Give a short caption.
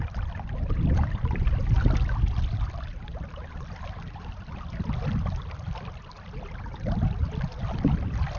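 Rushing river water, a steady wash of noise over a low rumble that swells and fades unevenly.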